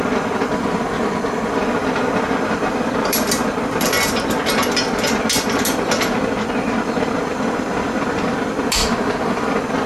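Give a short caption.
Handheld gas torch flame hissing steadily as it heats rusted exhaust-manifold studs.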